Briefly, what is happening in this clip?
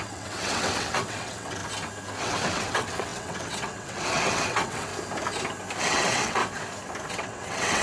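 C4 envelope-inserting mailing machine running.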